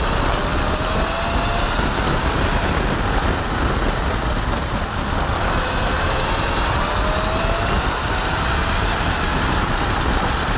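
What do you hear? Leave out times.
Electric racing kart at speed, its drive whine rising and falling in pitch several times as the kart speeds up and slows through the corners, over a steady rush of wind and tyre noise.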